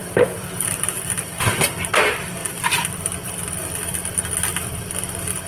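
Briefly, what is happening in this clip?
Scattered clicks and knocks of kitchen utensils and a plastic container being handled around a cooking pot, over a steady low hum.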